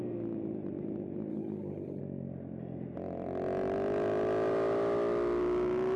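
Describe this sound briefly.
Kayo MR150 pit bike's 150 cc single-cylinder four-stroke engine at speed on track.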